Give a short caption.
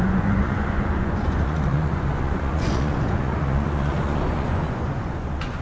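Steady city traffic rumble.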